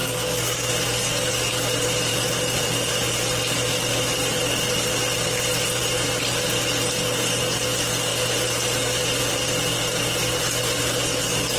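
Micro Filter King cooking-oil filtration machine's pump running steadily, midway through circulating a fryer's oil through its filter and hoses: a constant hum with an even hiss over it.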